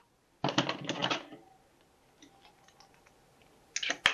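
Clear plastic packaging crinkling and crackling as it is handled, loudest in a cluster of crackles about a second in, with faint ticks after. Near the end, a few sharp snips of scissors cutting through the plastic.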